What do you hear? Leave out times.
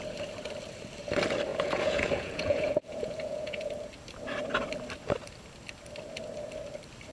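Underwater sound heard through a camera's waterproof housing.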